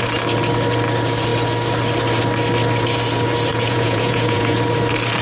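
Extra-fine-point Sharpie marker scratching across paper in many quick short strokes as pencil lines are inked over, over a steady low hum.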